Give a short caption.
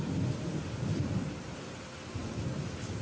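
Steady rain with rolling thunder.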